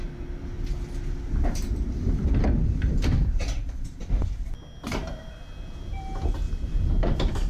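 Electric train's sliding passenger doors closing over a low rumble, shutting with a loud thud about three seconds in. Further knocks and clunks follow as the train stands and begins to move.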